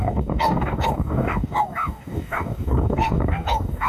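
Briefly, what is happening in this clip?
Dog whining and yipping excitedly in short, high, arching cries, over and over, over a steady low rumble.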